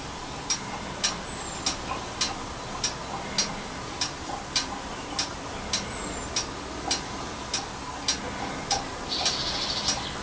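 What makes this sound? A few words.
ticking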